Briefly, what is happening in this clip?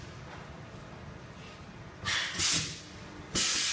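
Vacuum and gas-flush tray sealing machine running a sealing cycle, giving sharp air hisses.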